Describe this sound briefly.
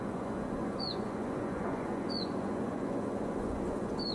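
Soft, steady rush of wind through pine trees.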